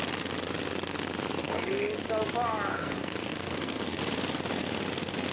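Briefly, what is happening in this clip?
Several racing lawn mower engines running at speed, a fast, even stream of engine firing pulses; these GP class engines are governed to 3,650 rpm.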